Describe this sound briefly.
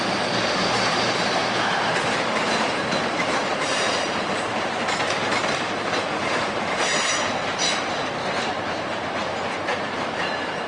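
Three-car Union Pearson Express diesel multiple unit rolling over the station's switches.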